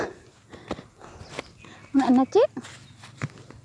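Footsteps walking on a dirt and grass footpath, heard as scattered short scuffs and taps. A brief voice-like sound rises in pitch a little after halfway.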